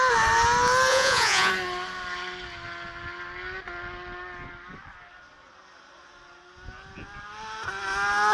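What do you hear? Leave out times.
Racing motorcycles passing one after another at speed. Each engine note climbs through the gears as the bike nears and drops as it goes past.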